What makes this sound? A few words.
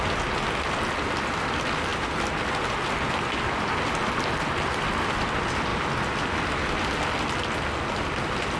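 rain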